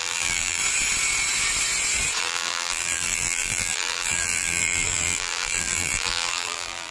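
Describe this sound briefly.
Angle grinder cutting a steel plate held in a vise, in two runs.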